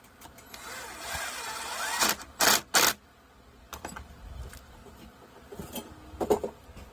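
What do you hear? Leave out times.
A cordless screwdriver whirs as it drives a screw into a chainsaw's housing, its motor pitch wavering.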